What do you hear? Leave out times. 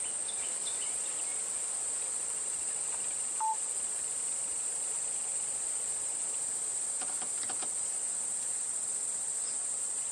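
Steady, high-pitched chorus of insects droning without a break.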